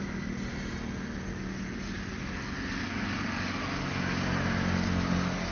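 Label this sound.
engine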